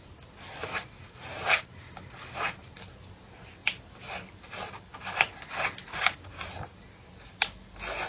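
A small thin-bladed hand tool scraping and scratching across a plastic stencil and paper in short, irregular strokes, with a couple of sharp clicks. Quiet throughout.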